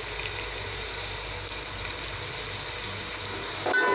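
Shredded chicken with onion and tomato frying in oil in a pan: a steady sizzle. Near the end a metal slotted spoon strikes the pan with a sharp ringing clank as stirring starts.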